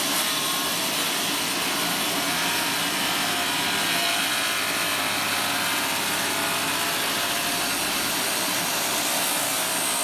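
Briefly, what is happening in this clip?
Worm-drive circular saw cutting repeated shallow kerfs across a timber beam to clear the waste of a dovetail joint. It saws steadily.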